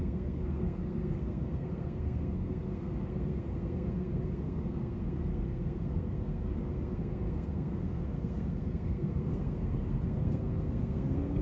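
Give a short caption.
Airbus A320's IAE V2500 jet engines heard from inside the cabin, spooling up from a steady drone to takeoff thrust.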